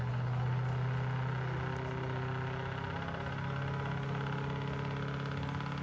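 Diesel pickup truck engine running steadily at raised revs while hitched to a pulling sled, its pitch shifting slightly about halfway through.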